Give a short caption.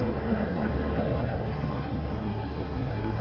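Kubota tractor engine running at a slightly raised idle as the PTO is engaged.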